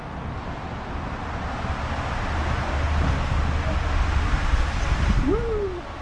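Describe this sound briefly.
Water rushing and a rider on a mat sliding down an enclosed waterslide tube.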